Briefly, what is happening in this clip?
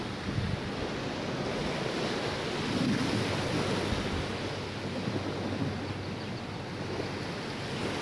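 Wind buffeting the camcorder microphone in uneven gusts over the steady wash of ocean surf.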